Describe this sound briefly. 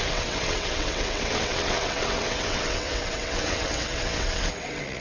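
Portable high-pressure washer running: a steady electric motor hum under the hiss of the water jet.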